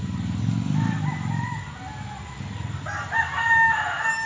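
A rooster crowing: shorter calls start about a second in, then one long, slightly falling crow in the second half. A low rumble fades out in the first two seconds.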